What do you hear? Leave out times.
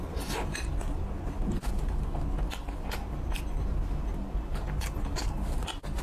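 Close-miked eating: biting into and chewing grilled skewered food, heard as sharp crisp crackles and mouth clicks at irregular intervals.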